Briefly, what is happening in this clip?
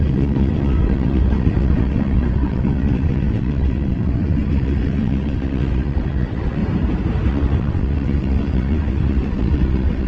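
Freight train cars (tank cars, boxcars and centerbeam flatcars) rolling past: loud, steady noise of steel wheels running on the rails.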